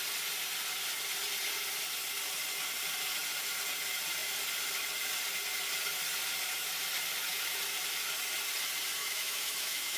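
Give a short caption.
A180 corn mill with a 2.2 kW electric motor running steadily, cracking dried corn kernels between its 180 mm grinding discs: an unbroken hissing rush with a faint steady whine.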